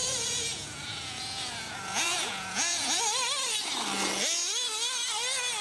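HSP Bazooka radio-controlled buggy's motor revving hard, its pitch wavering quickly up and down with the throttle, dropping low once a little past the middle before climbing again.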